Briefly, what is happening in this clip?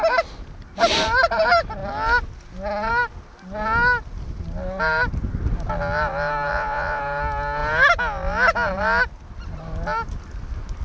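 Snow goose calling: high, yelping honks repeated quickly in runs of many overlapping calls, with short lulls between the runs, over a low rumble.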